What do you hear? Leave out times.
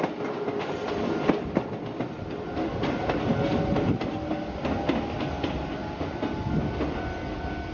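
Orange Iyotetsu electric train passing close by, its wheels clattering in quick clicks over the diamond crossing and rail joints.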